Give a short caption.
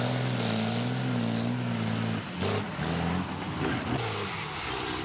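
Jeep CJ's swapped-in Cummins diesel engine revving hard and easing off again and again, its pitch rising and falling in waves, as the mud-tyred Jeep pulls through mud.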